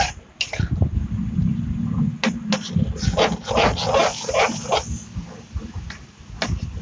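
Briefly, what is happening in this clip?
Metal spatula scraping and knocking against a steel kadai as thick egg-and-dal tadka gravy is stirred and bubbles.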